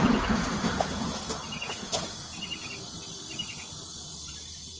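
Rustling and crunching as a person moves through a river-rock bed and brushes past a hedge, loudest in the first second and fading away, with a few sharp clicks. Faint insect chirping repeats in the background.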